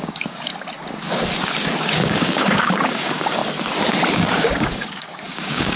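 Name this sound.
canoe paddling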